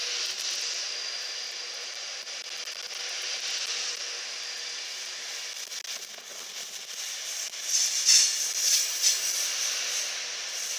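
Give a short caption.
Virgin Trains Class 390 Pendolino electric train pulling out along the platform and running past, a steady rush of motor and wheel noise.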